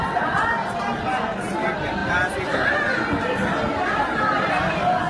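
Indistinct chatter of many voices talking at once, with no single voice standing out.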